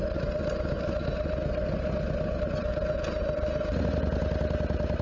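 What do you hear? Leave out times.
Harley-Davidson Panhead V-twin motorcycle engine running on the road, its firing pulses steady throughout.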